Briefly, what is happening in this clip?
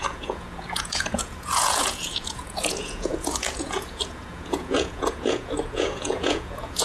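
Crispy-coated fried chicken being bitten and chewed close to the microphone: a run of crunches of the coating, with a few louder bites.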